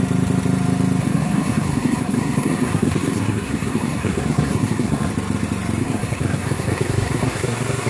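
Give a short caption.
Stomp 140cc pit bike's air-cooled single-cylinder four-stroke engine idling.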